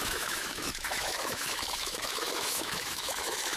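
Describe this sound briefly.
Water pouring and trickling out of a fishing keepnet as it is lifted from the river with the catch inside.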